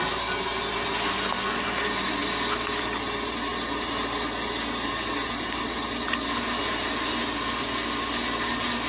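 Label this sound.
hose outflow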